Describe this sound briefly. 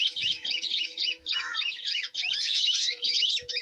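Many small birds chirping and twittering continuously, a dense chorus of short high calls with an occasional falling whistle-like note. Occasional soft low thumps sound beneath it.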